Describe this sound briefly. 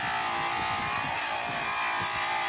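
Handheld high-speed polisher (about 6,000 RPM) spinning a yellow airway buffing wheel loaded with brown Tripoli compound against an aluminum wheel rim, for the initial cutting stage.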